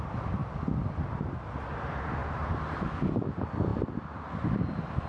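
Wind buffeting the microphone in irregular low thumps over a steady outdoor rumble of passing vehicles.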